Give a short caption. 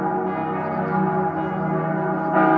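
The bells of Salzburg Cathedral ringing together in a full peal: several bells of different pitch sound at once, their strokes overlapping at irregular intervals over a continuous ringing hum.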